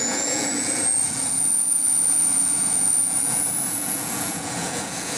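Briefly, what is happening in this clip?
KingTech K-310 model jet turbine running.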